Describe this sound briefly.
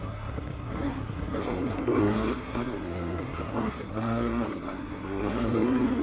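Honda motocross bike's engine revving hard and backing off again and again as the rider accelerates, shifts and brakes, its pitch rising and dropping many times, with brief knocks from the bike over the rough track.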